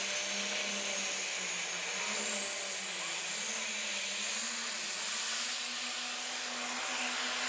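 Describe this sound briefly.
Turbocharged diesel engine of a light pro stock pulling tractor running hard under the sled's load during a pull.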